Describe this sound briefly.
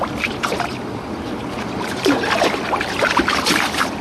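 Water sloshing and lapping around a kayak, with scattered knocks and clicks and a couple of louder splashes.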